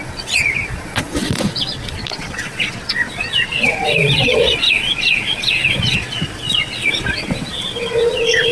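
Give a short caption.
Small songbirds chirping and twittering, many short calls overlapping.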